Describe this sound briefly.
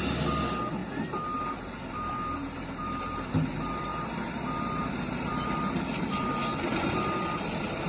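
Diesel engines of a Doosan 140 wheeled excavator and farm tractors running steadily.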